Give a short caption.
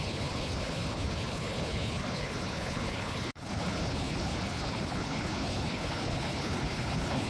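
Steady rushing noise from a vehicle driving along a riverside road: road and wind noise mixed with the rush of a swollen, fast-flowing river.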